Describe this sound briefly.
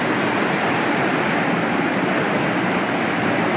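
Rappahannock River in flood, rushing through rapids.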